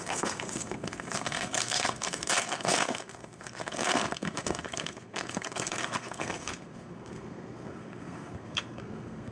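Foil wrapper of a trading-card pack crinkling and tearing as it is ripped open by hand, an irregular crackle lasting about seven seconds.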